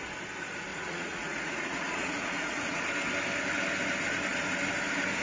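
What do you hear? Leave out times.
Shimizu jet water pump running under test, a steady hiss of water rushing through the pump and pipes over its motor hum, growing gradually louder.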